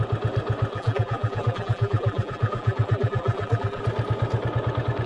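Motorcycle engine idling steadily, an even low putter of about ten pulses a second.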